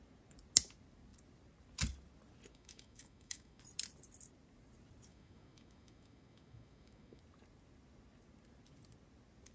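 Small metal clicks and clinks of jewelry pliers working a jump ring onto a metal dragonfly pendant: a sharp click near the start, another about two seconds in, then a quick run of light clicks over the next two seconds.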